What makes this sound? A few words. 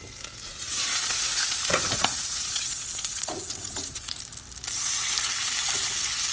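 frying bacon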